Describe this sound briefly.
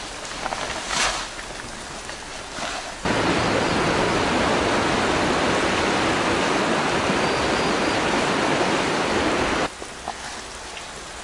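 Steady hiss of water noise that starts and stops abruptly several times, with quieter stretches between.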